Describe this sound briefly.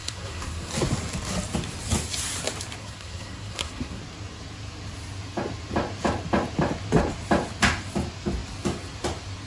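Cat squeezing into a cardboard box among packing material: runs of quick taps, scrapes and rustles of cardboard and wrapping.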